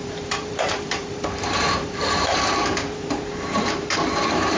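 Small motorised toy rolling across a wooden floor: a faint steady motor whine under irregular clicks and scraping.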